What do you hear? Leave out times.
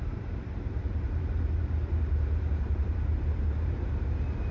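A pair of DRS Class 68 diesel-electric locomotives with Caterpillar V16 engines pass slowly, their engines running with a steady deep drone.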